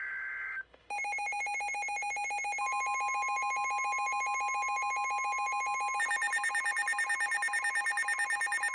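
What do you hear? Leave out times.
NOAA weather radios receiving an EAS severe thunderstorm warning: two short buzzy bursts of the SAME data header.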